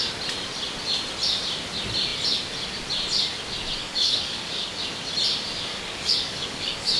Paul-Lincke-Ufer, Berlin, Deutschland - Morning Birds at Landwehrkanal
Birds and a few humans in an early, summerly Berlin morning. An extended recording with different kinds of birds at different times, sparrows the loudest in the mid part.